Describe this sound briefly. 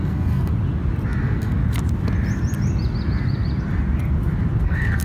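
Crows cawing in short calls, often two at a time, over a steady low rumble of background noise.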